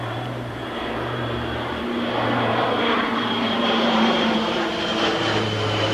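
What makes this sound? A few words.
engine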